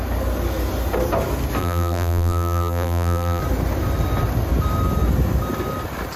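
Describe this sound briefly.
Komatsu PC200 crawler excavator at work in mud: its diesel engine running steadily under load.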